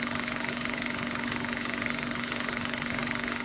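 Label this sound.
machine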